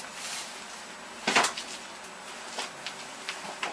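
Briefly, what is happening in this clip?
Clunks and scrapes of a steel go-kart axle shaft being handled and fitted into the axle hangers on the buggy frame.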